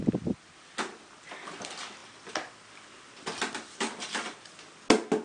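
A low rushing noise cuts off under half a second in, followed by scattered light clicks, clinks and knocks of small objects being handled and set down on a wooden dresser top, with one sharper knock about four and a half seconds in.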